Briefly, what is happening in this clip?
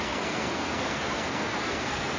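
Heavy overflow water rushing down a wide rocky spillway cascade, a steady, loud rush of falling water.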